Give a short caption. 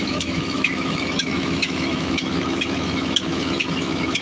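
Holland tractor's diesel engine running steadily under load, driving a bore-well water pump through a flat belt, with regular light ticks over its steady note.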